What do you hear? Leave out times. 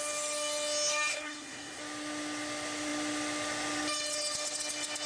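High-speed 5-horsepower router spindle on a CNC stair router, running with a steady whine while its bit cuts into a wooden stair stringer.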